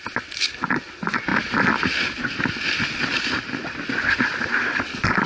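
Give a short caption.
Skis scraping and chattering over packed, tracked piste snow during a downhill run, an uneven rushing scrape.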